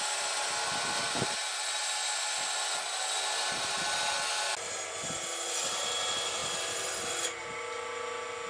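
Band saw ripping lengthwise through a rough log, the blade cutting steadily through the wood over the motor's hum, with a few low knocks as the log is pushed along the table. The sound shifts abruptly about five seconds in and again near the end.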